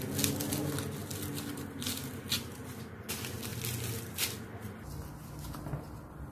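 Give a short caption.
Aluminium foil crinkling and rustling as small foil caps are pinched and pulled off the bone ends of roasted chicken drumsticks.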